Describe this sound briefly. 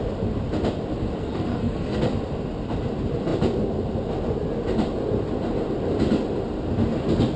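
Diesel railcar heard from inside the carriage while running at speed: a steady rumble of wheels on the rails with scattered clicks as the wheels cross rail joints.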